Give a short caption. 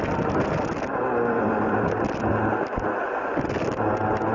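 Rotax Junior Max 125cc two-stroke kart engine under full throttle.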